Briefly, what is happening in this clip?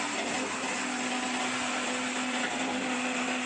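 Trailer concrete pump's diesel engine and hydraulic pump running steadily, with a steady droning tone over the machine noise.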